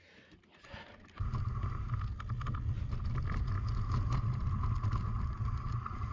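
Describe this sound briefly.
Riding noise from a mountain bike on a race trail: heavy rumble from wind and vibration on the bike- or rider-mounted camera's microphone, mixed with tyre and drivetrain noise.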